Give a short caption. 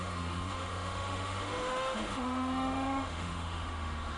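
BMW F800's parallel-twin engine idling.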